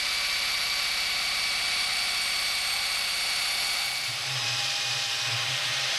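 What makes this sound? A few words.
power tool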